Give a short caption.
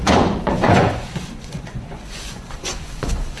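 A series of short knocks and scrapes as plastic siding gauges are clipped onto the top edge of a fibre cement cladding board and pushed against it.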